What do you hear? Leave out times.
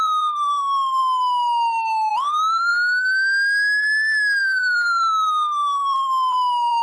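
Emergency-vehicle siren wailing loudly in slow cycles: the pitch sweeps up quickly.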